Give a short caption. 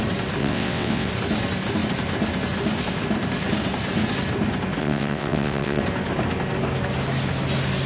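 KBA Rapida 74 four-colour sheetfed offset printing press with coating unit, running steadily. It gives a loud, even mechanical drone with a constant low hum.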